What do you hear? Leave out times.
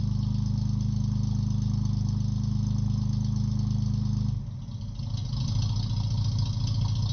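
Austin A90 Six's 2.6-litre BMC C-Series straight-six exhaust, heard at the twin tailpipes.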